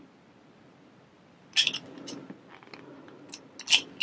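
Shackle of a Brinks dial combination padlock tugged against the locked body. Quiet at first, then a cluster of sharp metallic clicks and rattle about two seconds in, a few lighter clicks, and another sharp click near the end. The lock stays shut: the combination tried is wrong.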